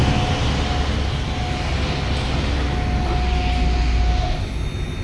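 Tammermatic T700 car wash drying blowers winding down at the end of the drying cycle. The loud rush of air drops away at the start, leaving a fading hum and a faint whine that stop a little after four seconds in.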